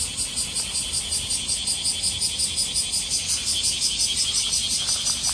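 Insects calling in a steady, rapidly pulsing high trill, over a low background rumble.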